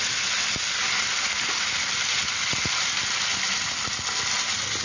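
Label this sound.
frying chicken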